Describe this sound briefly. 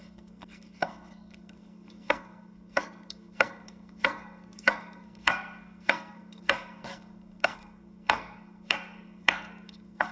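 Chef's knife chopping on a wooden cutting board.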